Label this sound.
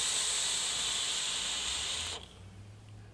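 breath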